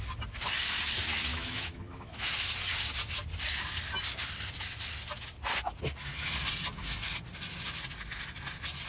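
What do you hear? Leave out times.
Folded sandpaper rubbed by hand over the wheel hub's mating surface in irregular strokes with short pauses, cleaning the surface bare before the brake disc is refitted.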